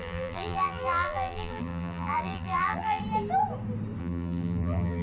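Girls' high-pitched voices calling out and chattering playfully, strongest in the middle, followed by a steady low hum near the end.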